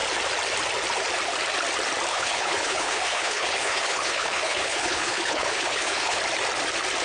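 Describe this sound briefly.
Shallow brook running and splashing over rocks in small cascades: a steady, even rush of water, bright and hissy, with little deep rumble.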